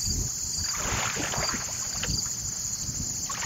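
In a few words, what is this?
water lapping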